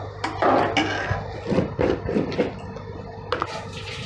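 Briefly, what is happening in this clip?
A metal spoon stirring boiled wheat in melted jaggery syrup in an aluminium pressure cooker pot.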